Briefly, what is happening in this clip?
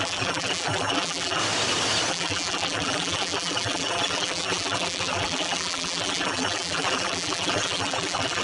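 Plasser & Theurer PM 1000 URM formation rehabilitation machine at work: a continuous, even mechanical din, mostly high-pitched and hissing, from its running machinery as it moves spoil through its chutes.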